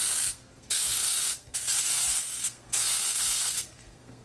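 Aerosol nonstick baking spray hissing from the can in four bursts of under a second each, coating a ceramic baking dish; the spraying stops near the end.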